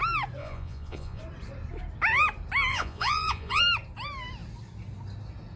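Five-day-old puppy crying in high, arching squeals: two at the start, then a quick run of about six in the middle.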